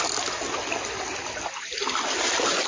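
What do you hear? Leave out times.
Shallow stream water running, with irregular rustling and brushing bursts as a fleece sleeve rubs across the microphone while a spinning reel is worked.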